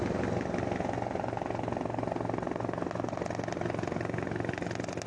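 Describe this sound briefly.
Helicopter approaching to land.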